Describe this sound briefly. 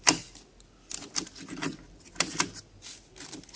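Metal parts of a rotary telephone's ringer being handled and fitted onto its metal base plate by hand: irregular clicks, clinks and scrapes.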